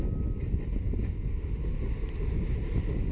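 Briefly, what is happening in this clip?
Heavy earthmoving machinery running with a steady deep diesel rumble, a Cat D7E bulldozer at work.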